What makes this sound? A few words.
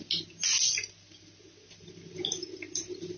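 frying pan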